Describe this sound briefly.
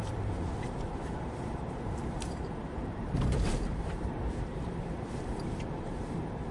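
Car driving slowly through city traffic, heard from inside the cabin: a steady low engine and road hum. A few dull thumps break it.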